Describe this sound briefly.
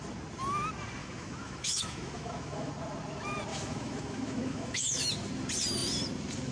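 Young long-tailed macaques squealing while they wrestle, giving about four short, high-pitched calls that bend in pitch.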